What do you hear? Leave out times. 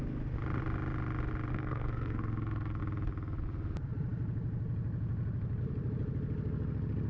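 Motorcycle engine running under way, its pitch rising and falling with the throttle, with a few brief knocks along the way.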